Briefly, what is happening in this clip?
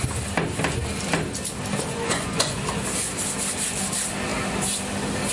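Hands kneading and pressing a butter-and-flour dough on a tabletop: soft rubbing with irregular light knocks and taps.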